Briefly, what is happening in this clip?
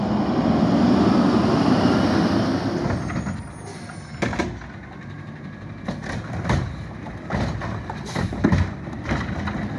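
Garbage truck with a Curotto-Can automated arm working the carts.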